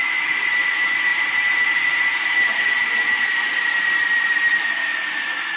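Compressed air hissing loudly through the pneumatic fittings of a solar water heater inner-tank leak-test machine, with a steady whistle that slowly drops in pitch.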